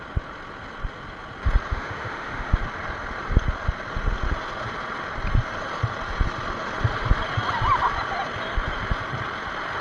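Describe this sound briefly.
River water rushing and gurgling around an inflatable raft, with scattered dull knocks against the raft.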